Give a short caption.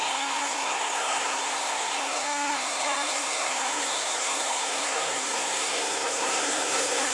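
Gasoline pickup truck engine running flat out under full load, pulling a weight-transfer sled. The engine note holds a steady high pitch.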